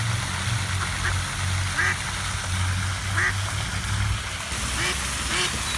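Mallard duck quacking: about six short quacks, roughly one a second, over a low steady hum that drops away near the end.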